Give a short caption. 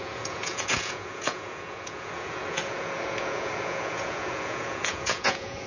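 Stick (MMA) welding arc from a small inverter MIG/MMA/TIG 160 A welder.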